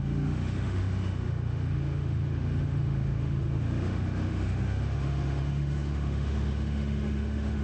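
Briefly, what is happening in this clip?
Polaris Ranger 570 UTV's single-cylinder engine running steadily as it drives through snow.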